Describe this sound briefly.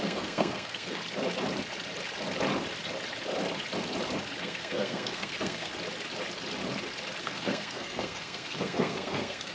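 Knife blade shaving thin curls off a wooden stick to make a feather stick.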